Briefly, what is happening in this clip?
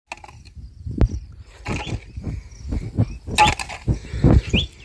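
Hand hoes chopping and scraping into loose field soil while an irrigation channel is cut, making irregular dull thuds and scrapes.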